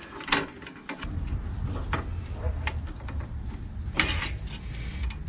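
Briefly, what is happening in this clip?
Small metallic clicks and taps of a brake-shoe return spring being stretched and hooked into the shoes of a Peugeot Boxer's rear drum brake by hand.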